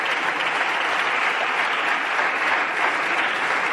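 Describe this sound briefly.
Many people clapping at once: steady applause from a full bench of parliamentarians.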